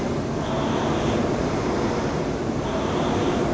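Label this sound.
rowing machine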